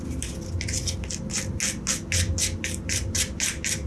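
Fur being worked off a piece of hare's mask for thorax dubbing in quick, even strokes, about four a second, growing louder after the first second.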